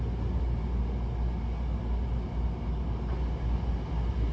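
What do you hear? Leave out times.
Hankyu Takarazuka Line electric train heard from inside the car while running: a steady low rumble of wheels on rail.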